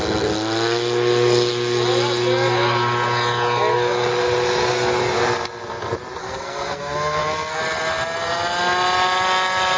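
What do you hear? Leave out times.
Radio-controlled model airplane motor running steadily, its pitch slowly rising and falling as the plane is throttled and flies around.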